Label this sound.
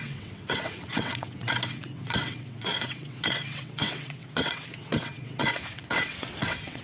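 digging tool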